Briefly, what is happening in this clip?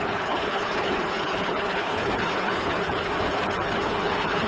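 Steady engine drone and tyre noise inside a kei van's cabin while driving on a wet road, with a couple of faint ticks.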